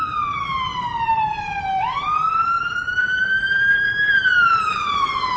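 Emergency-vehicle siren wailing: its pitch falls slowly for about two seconds, sweeps quickly back up, then falls slowly again near the end.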